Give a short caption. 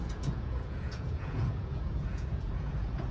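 Wind rumbling on the microphone outdoors on an exposed rooftop, with faint voices of people nearby and a few light clicks.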